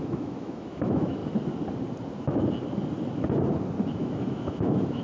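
Aerial firework shells bursting: four sharp bangs about a second or so apart, each trailing off in a rumbling echo.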